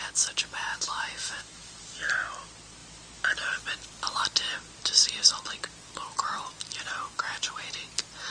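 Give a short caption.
A woman whispering softly throughout, with sharp hissing consonants, over a faint steady low hum.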